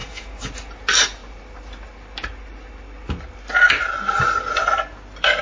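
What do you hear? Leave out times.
Knife slicing long green sweet peppers on a wooden cutting board.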